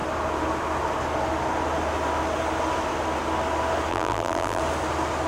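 Distant diesel freight locomotives, an SD80MAC and an SD70 in the lead, approaching: a steady rumble and hiss with a faint steady whine over it.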